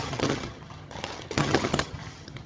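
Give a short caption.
Fireworks exploding: about a dozen sharp bangs at irregular intervals, each trailing off in a fading echo.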